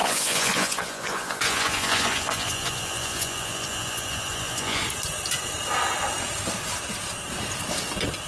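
A brief loud crunching rustle about half a second in, then hot oil sizzling steadily in a lidded frying pan of frying chebureki, with scattered sharp pops and crackles.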